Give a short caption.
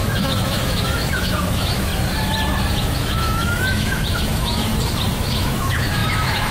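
Birds chirping and calling: a dense run of short, high chirps with a few whistled, gliding notes among them, over a steady low background hum.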